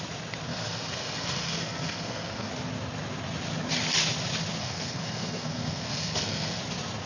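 Outdoor background noise with a faint low hum, broken by one sharp crack about three and a half seconds in and a few smaller clicks.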